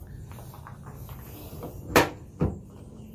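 Newly fitted tailgate handle on a 1999–2006 Chevrolet Silverado being worked and the tailgate latch releasing: two light clicks about two seconds in, then one sharp, loud latch clack near the end.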